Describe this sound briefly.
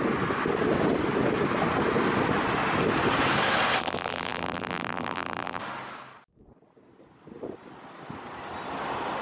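Jet engine noise from an Airbus A330-300 with Rolls-Royce Trent 700 engines flying away overhead, with wind gusting on the microphone.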